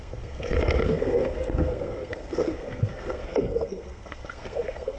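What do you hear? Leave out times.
Muffled underwater water noise picked up by a camera in a waterproof housing: irregular sloshing and gurgling surges with scattered clicks.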